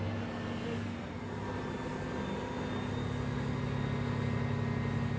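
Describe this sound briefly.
Slag pot carrier's engine running.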